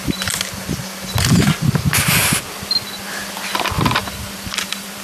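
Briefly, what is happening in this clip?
Camera handling noise: scattered soft clicks and a couple of brief rustling bursts over a faint steady hum.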